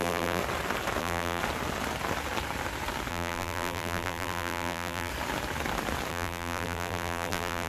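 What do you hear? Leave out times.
Steady rain falling on a garden, countless drops hitting leaves, grass and ground in an even hiss of fine ticks.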